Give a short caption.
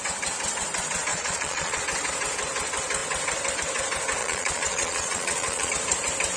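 Single-cylinder diesel engine of a two-wheeled power tiller running as it hauls a trolley.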